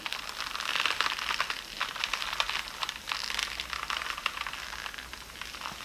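Coiled hemp rope twisted and wrung in the hands, giving a faint, continuous fibrous creaking and crackling with many small clicks: a Foley rope creak.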